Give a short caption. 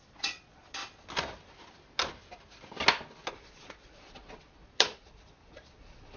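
Irregular sharp clicks, clacks and knocks of hand tools being used and put down on a metal-topped workbench: a steel ruler and craft knife cutting PVC foam board.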